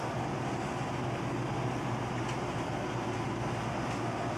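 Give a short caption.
Steady rushing noise of a derecho's wind and heavy rain, heard from inside through a window, with a couple of faint ticks of drops striking the glass.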